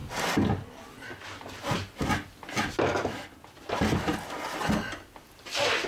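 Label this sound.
cordless drill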